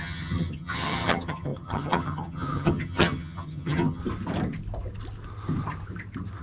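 Irregular small knocks and splashes of water around a small aluminium fishing boat, over a low steady hum.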